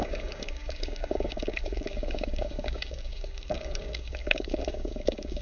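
Underwater reef ambience: a dense, irregular crackle of small clicks over a steady low rumble of water.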